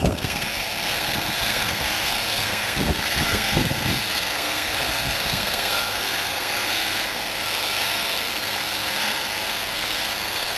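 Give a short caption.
Diesel locomotive running in a shed yard: a steady rushing engine noise over a low hum.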